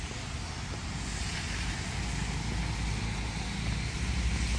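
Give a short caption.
Rainy street traffic: car tyres hissing on wet road, over a steady low wind rumble on the microphone.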